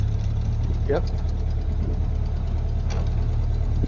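1931 Ford Model A's four-cylinder flathead engine running steadily at low revs with a low rumble, heard from the open roadster's seat.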